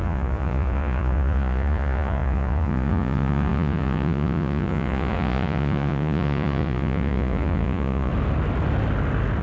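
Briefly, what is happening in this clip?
Steady road traffic: motor vehicle engines running, a continuous low-pitched noise.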